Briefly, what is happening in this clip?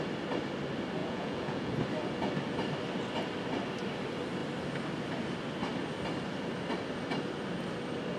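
Class 390 Pendolino electric train moving slowly through the station, a steady rolling hum with clickety-clack from the wheels.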